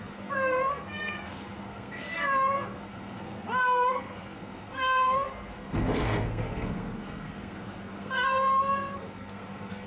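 Injured orange-and-white kitten meowing about five times, short calls that bend in pitch, spaced one to two seconds apart: the cries of a cat in severe pain. A brief noisy burst sounds about two-thirds of the way through, between the meows.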